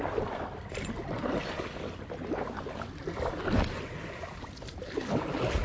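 Kayak paddle strokes splashing while reeds and grass brush and scrape along the plastic hull and paddle as the small kayak is forced into a reedy bank, with a couple of dull knocks in the second half.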